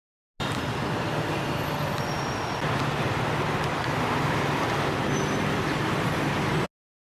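Street traffic noise: a steady rumble of vehicles going by, starting about half a second in and cutting off abruptly near the end.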